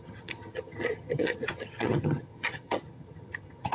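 Irregular sharp clicks and light knocks, about a dozen, with soft rustling between them: the clicking and tapping of someone working a computer that has frozen.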